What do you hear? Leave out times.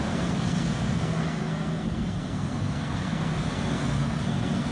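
Terex RH170 front shovel excavator working: a steady, droning engine note as it digs and swings.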